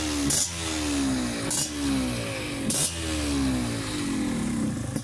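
Yamaha DT two-stroke dirt bike engine revved in four quick throttle blips through a quick-throttle grip, the revs falling away after each. It then drops back to idle near the end.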